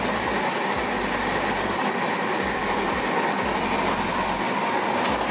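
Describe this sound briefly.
Rajdhani Express passenger coach on the move, heard in the vestibule between coaches: a loud, steady rumble and rattle of the wheels on the track and the coach body.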